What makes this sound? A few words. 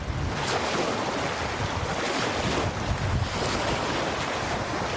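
lake waves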